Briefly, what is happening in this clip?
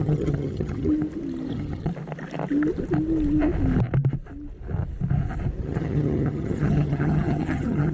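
Water splashing and sloshing around a camera held at the surface by someone swimming, with many short splashes and knocks.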